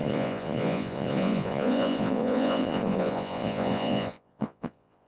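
Cordless drill with a paddle mixer spinning through dry groundbait and soil in a plastic bucket, its motor whine wavering over the hiss of the churned mix. It stops suddenly about four and a half seconds in, followed by two short clicks.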